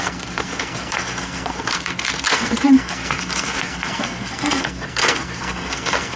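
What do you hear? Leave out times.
Fabric rustling and scratchy crackles of hook-and-loop Velcro as the grid's edges are pressed into the softbox rim.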